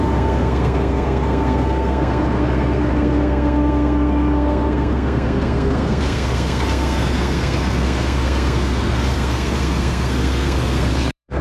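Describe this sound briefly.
Rice combine harvester's engine and reaping machinery running steadily under load while cutting paddy, heard up close from the operator's seat, with a deep constant hum.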